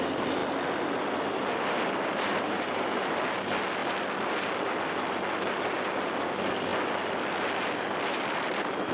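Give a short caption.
Heavy wind buffeting the microphone over a dirt bike's engine running steadily while riding.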